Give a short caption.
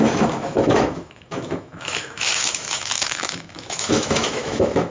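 Crinkling and rustling of snack packaging being handled: a cardboard cereal box and other wrapped snacks.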